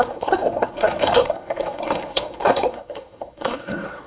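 Big Shot die-cutting machine being hand-cranked, its rollers drawing the cutting plates, with a steel star die and cardstock between them, through the machine with a steady run of small mechanical clicks and rattles.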